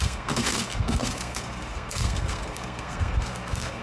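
Plastic beads and gold-tone chain of a long necklace clicking and clattering against a tray as it is handled and spread out: a string of small, irregular clicks.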